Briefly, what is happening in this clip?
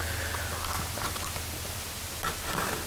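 A taped cardboard box being opened by hand: the tape along the lid seam is slit open, with a few sharp light clicks and faint scraping of the cardboard.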